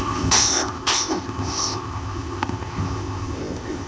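A loud, steady low hum from the webcam's microphone, with a few short breathy, hissing noises and faint scraps of voice as the camera is moved.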